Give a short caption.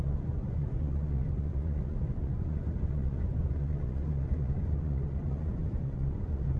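Steady low rumble of a vehicle driving, road and engine noise with no sharp events.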